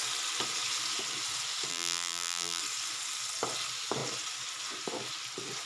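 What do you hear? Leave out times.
Sliced eggplant frying in a wok, a steady sizzle.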